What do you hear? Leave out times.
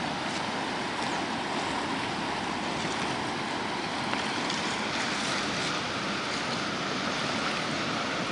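Steady rush of water pouring through a river dam.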